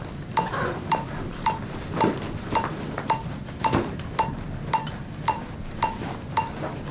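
A CPR metronome beeping steadily just under twice a second, about 110 a minute, to pace chest compressions. Each beep comes with the click of a compression on a CPR training manikin.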